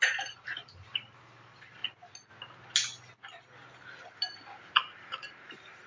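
Chopsticks clinking against a ceramic noodle bowl while eating: a series of scattered light clinks, the loudest about three seconds in.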